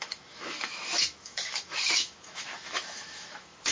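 A metal scribe scratching short layout lines on sheet metal along a straightedge, with sharp clicks as the rule and scribe touch and are set on the sheet, loudest about a second in and near the end.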